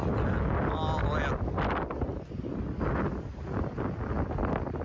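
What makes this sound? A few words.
wind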